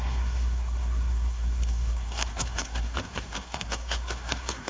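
A felting needle stabbing repeatedly into wool over a backing pad, giving quick, even crisp pokes of about five a second that begin about halfway in, as a fine line is felted in. A low hum runs under the first half and stops.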